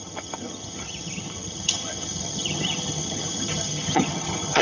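Heckler & Koch MR556 rifle firing: two 5.56 rifle shots near the end, about half a second apart, the second louder with a long echo. A sharper, thinner crack comes about two seconds in.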